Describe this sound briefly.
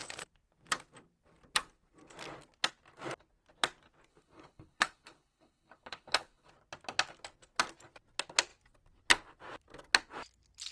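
Hard plastic Lego pieces clicking and snapping as they are handled and fitted. The clicks are sharp and irregular, and there are three stretches of plastic rustling.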